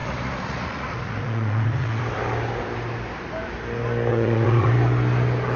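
Single-engine aerobatic propeller plane's engine and propeller droning at a steady low pitch, swelling louder about a second in and again for the last few seconds as it dives through its display manoeuvres.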